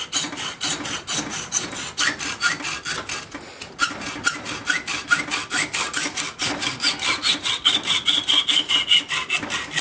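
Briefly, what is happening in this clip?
Lenox hacksaw cutting a copper tube clamped in a bench vise.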